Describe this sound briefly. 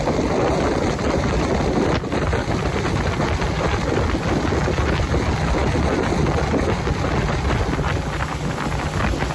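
Steady wind buffeting the microphone over the rush of water and the motor of a Quintrex motorboat under way.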